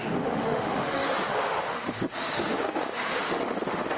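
A car pulling away fast over a rough dirt track, heard from inside the cabin: loud, steady engine and tyre-on-gravel noise.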